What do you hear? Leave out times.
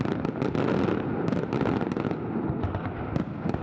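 Festive fireworks salute: a dense, nearly unbroken barrage of bangs and sharp crackling cracks over a continuous low rumble.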